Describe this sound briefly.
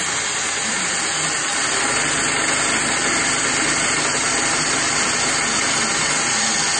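Milling machine spindle running a half-inch carbide end mill on a finish pass through a keyway slot in a 1018 steel hub: a steady machining noise with an even hiss.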